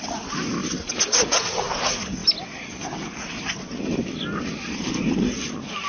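A dog barking amid the indistinct murmur of a crowd.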